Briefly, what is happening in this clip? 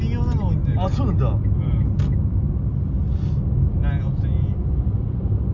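Steady low road and engine rumble inside a moving car's cabin, with short snatches of voices a few times.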